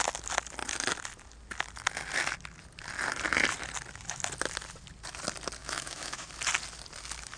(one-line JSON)
{"title": "lichens on stones, Portugal - lichens on stones", "date": "2012-07-19 16:30:00", "latitude": "40.85", "longitude": "-8.19", "altitude": "1050", "timezone": "Europe/Lisbon"}